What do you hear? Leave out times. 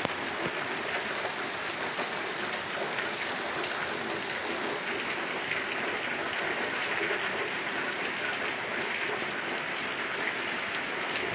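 Heavy rain pouring steadily onto roofs, trees and paving, a dense even hiss with scattered louder drop hits.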